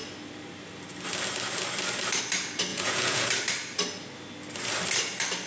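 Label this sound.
sewing machine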